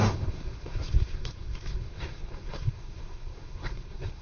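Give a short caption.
Travel-trailer doors being closed.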